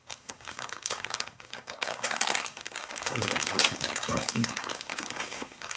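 Clear plastic bag crinkling and crackling irregularly as it is handled and opened around a pair of fabric-and-leather gloves. A voice speaks briefly about halfway through.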